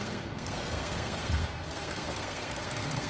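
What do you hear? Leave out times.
Many camera shutters clicking rapidly and overlapping in bursts, with two short breaks early in the run, as press photographers shoot a posed handshake.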